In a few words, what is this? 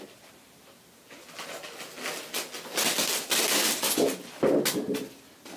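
candy canes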